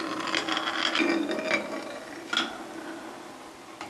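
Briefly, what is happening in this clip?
A marble rolling along wooden toy train track: a rolling rumble broken by sharp clicks and knocks as it crosses the track joints.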